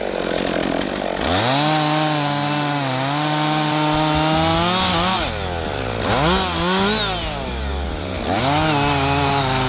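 Husqvarna 55 two-stroke chainsaw revving from idle to full throttle and cutting into a log. It drops back to idle about halfway through, blips once, then revs up again and cuts on.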